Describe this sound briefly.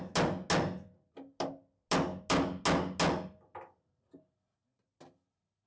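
Hammer blows on the steel body panel and pry bar while a dented rear quarter is worked out under pull.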